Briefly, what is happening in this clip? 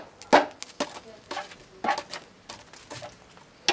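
Metal shashlik skewers clinking against each other and the steel mangal as they are turned and lifted off the charcoal grill.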